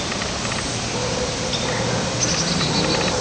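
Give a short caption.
Outdoor ambience.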